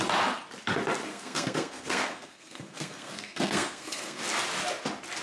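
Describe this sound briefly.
A large, machete-like knife slicing through cardboard and packing tape to cut open a shipping box, in a string of irregular rasping, scraping strokes with cardboard rustling and knocking.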